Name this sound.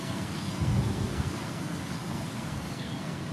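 birds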